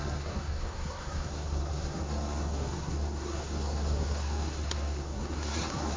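Outboard motor running steadily with the boat under way, water rushing in the wake. A brief hiss near the end.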